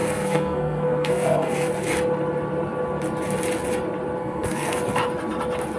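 Electric arc welding on a metal railing: the arc crackles and sizzles in spells about a second long, starting and stopping several times, over a steady hum.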